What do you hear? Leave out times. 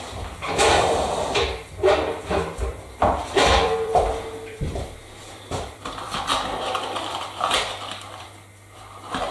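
Small parts of a model railway overhead-line mast being handled and fitted by hand.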